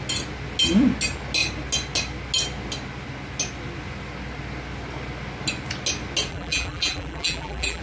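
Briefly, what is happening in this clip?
Metal fork clinking against a plate while twirling spaghetti: two clusters of sharp clinks.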